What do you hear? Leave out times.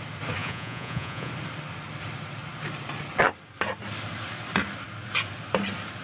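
Chicken pieces with onion, tomato and garlic sizzling in oil in a pan, with a spatula knocking and scraping against the pan at irregular intervals as the food is stirred.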